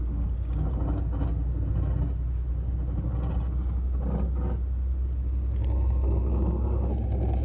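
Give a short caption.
Hurricane wind buffeting a phone's microphone: a loud, steady deep rumble with gusting noise, over wind-driven rain and spray across flood water.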